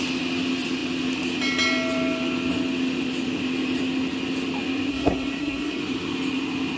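Horizontal band sawmill running: a steady mechanical hum at a constant pitch with a hiss above it. A single sharp knock comes about five seconds in.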